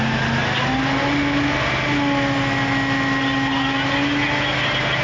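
Fire truck's diesel engine running steadily, a constant droning hum with a whine above it that shifts in pitch a little now and then.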